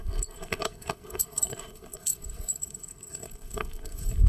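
A Doberman gnawing a raw frozen pig's foot: scattered crunches and clicks of teeth on bone and frozen meat, with the metal tag on its collar jingling. There is a low thud near the end.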